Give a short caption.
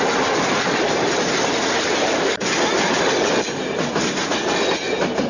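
Model train running past close by on its track, with a dense rattle of wheels on the rails.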